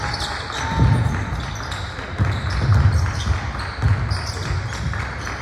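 Basketball being dribbled on a gym floor, a low bounce about once a second, with short high sneaker squeaks and voices in the background.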